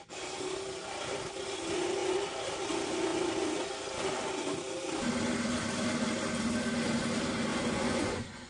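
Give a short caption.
Hole saw in a Stanley FatMax cordless drill cutting through a steel plate: a steady grinding rasp of the saw teeth on metal over the drill's motor.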